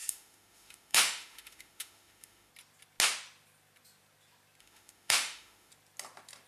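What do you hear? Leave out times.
High-voltage sparks snapping across the electrode gap of a DIY spark generator built to ignite a small jet engine.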